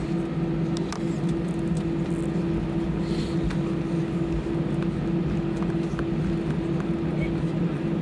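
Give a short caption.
Airbus A320 cabin noise while taxiing: a steady hum from the engines at idle and the cabin air, with two constant tones and a low rumble, and a few faint clicks.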